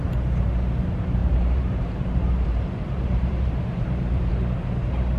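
Large ships' diesel engines giving a low, steady drone across the harbour.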